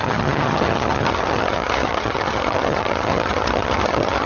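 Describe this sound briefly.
Heavy rain pouring down steadily in a thunderstorm.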